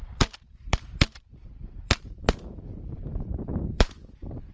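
Shotguns fired at ducks flying overhead: six sharp reports in about four seconds, the loudest about half a second in and about four seconds in.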